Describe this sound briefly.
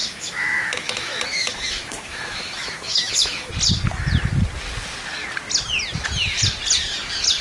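Wild birds calling and chirping, many short high calls over and over, with a few low rumbles now and then.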